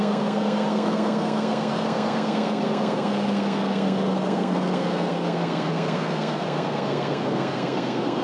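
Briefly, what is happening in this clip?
A 2011 Honda Fit's 1.5-litre four-cylinder engine under way, heard from inside the cabin with wind and road noise.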